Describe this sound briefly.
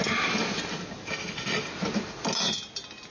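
Handling of a glass fluorescent tube: several sharp knocks and clinks as the tube is moved and set in place.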